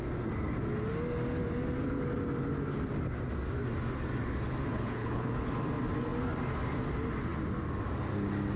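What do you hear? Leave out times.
Ski-Doo Renegade 850's two-stroke twin engine running under way, its pitch rising and falling again and again as the throttle is worked. It is a new crate engine being broken in.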